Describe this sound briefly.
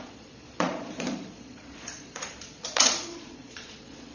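Plastic interlocking building blocks clacking as pieces are handled and pressed together: a string of sharp clicks.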